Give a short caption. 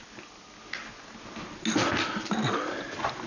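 Scattered knocks and scuffs from a person moving about.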